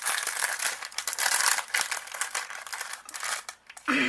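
Clear plastic packaging crinkling and rustling as hands handle it, with scattered light clicks. The sound thins out near the end.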